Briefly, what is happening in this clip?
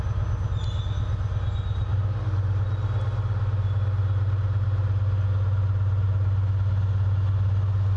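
Freightliner Class 70 diesel locomotive with its GE PowerHaul V16 engine running in a steady low drone.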